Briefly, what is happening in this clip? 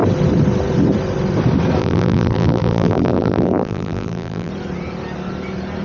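Jeep engine running steadily as it drives, heard from its open back with wind on the microphone.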